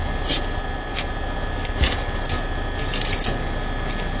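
A handful of faint, scattered clicks and small knocks, close to silence, as a T12 soldering tip cartridge is pushed and seated into its soldering iron handle.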